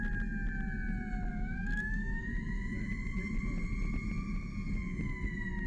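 Fire apparatus siren on a slow wail, heard from inside the cab over heavy engine and road rumble. The pitch falls to about one and a half seconds in, climbs until about four and a half seconds, then falls again.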